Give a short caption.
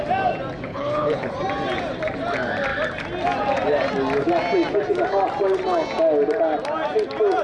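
Several spectators' voices talking over one another at the trackside.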